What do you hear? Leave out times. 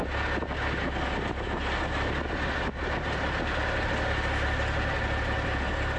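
Caterpillar C15 diesel of a 2006 Peterbilt 379 idling steadily, heard close beside the exhaust stack.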